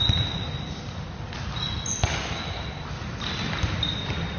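Indoor soccer ball being kicked and bouncing on a hard gym floor: a few sharp thuds, the loudest about two seconds in, with sneakers squeaking on the polished floor several times. All of it echoes in a large gymnasium.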